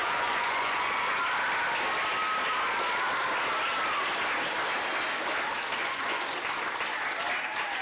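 A large audience of schoolchildren and adults clapping together, easing off near the end.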